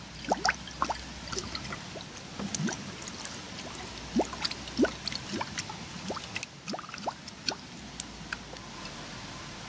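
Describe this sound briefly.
Water being poured from a plastic canister through a plastic funnel into a glass swing-top bottle, a steady splashing pour with many short rising glugs as the bottle fills.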